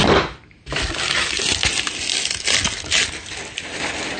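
A short thud just after the start, then plastic packaging bags and packing material crinkling and rustling continuously as they are handled.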